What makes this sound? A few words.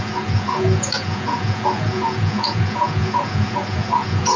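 hum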